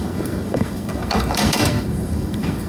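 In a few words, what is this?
dog claws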